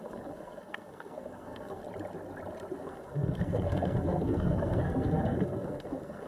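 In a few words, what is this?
scuba bubbles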